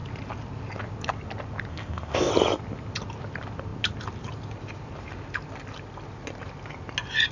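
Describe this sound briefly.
Close-miked eating sounds: chewing, mouth noises and small clicks and scrapes of a metal spoon on a plate as rice with garlic-fried pork is eaten.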